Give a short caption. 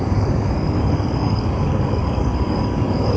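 Steady insect chorus, a continuous high trill that wavers slightly, over a low steady rumble.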